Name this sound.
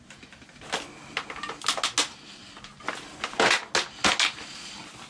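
rummaging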